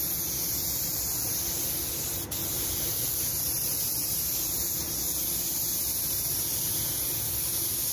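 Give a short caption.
Compressed-air paint spray gun spraying clearcoat: a loud, steady hiss of air and atomised lacquer that starts abruptly.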